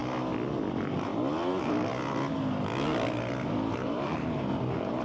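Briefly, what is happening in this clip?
Motocross dirt bike engine heard from on board while being ridden, revving up and dropping back over and over as the rider accelerates and backs off.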